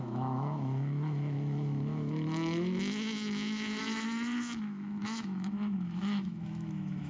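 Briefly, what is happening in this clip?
Honda Civic rally car driven hard on a loose gravel stage: the engine revs up and down again and again with throttle and gear changes, pitch falling and climbing through the corners.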